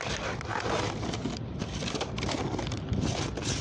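Rustling, crackling rubbing noise from a handheld phone's microphone as the phone is jostled and swung about.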